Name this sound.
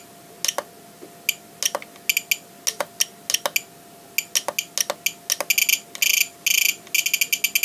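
radio transmitter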